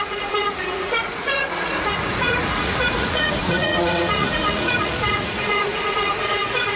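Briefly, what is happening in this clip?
Heavy trucks' air horns sounding a string of steady tones.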